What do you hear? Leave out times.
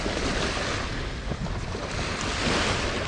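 Wind buffeting the microphone over the wash of sea water.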